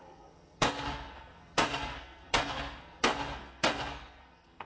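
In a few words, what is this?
pistol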